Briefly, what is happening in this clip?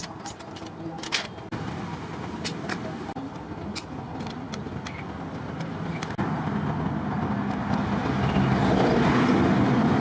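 Tin snips cutting thin sheet metal: a run of short, sharp snipping clicks.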